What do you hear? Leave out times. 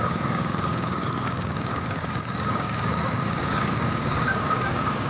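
Hydraulic excavator's diesel engine running steadily, mixed with passing road traffic.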